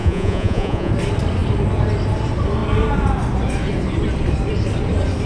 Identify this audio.
Soundscapes > Urban
Ambience Mexico City Indios verdes paradero night
Ambience in Mexico City at Indios verdes subway station 11 pm.
Ambience, Anuncio, CDMX, df, indios, Metro, Mexico, Mexico-City, night, noche, paradero, Perifoneo, verdes